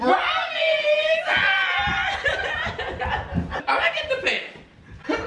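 People's voices laughing and calling out, without clear words.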